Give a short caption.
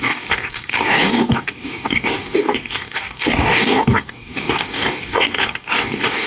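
Close-miked eating of spicy whelk and cucumber noodle salad: wet chewing and crunching, with a few longer, louder slurps of somen noodles.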